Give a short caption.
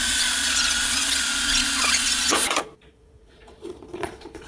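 A loud motor whirring like a drill.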